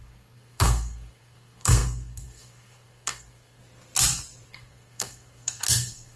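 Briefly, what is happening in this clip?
Small cube neodymium magnets snapping together as strips of them are set into place, each one a sharp metallic click with a short thud.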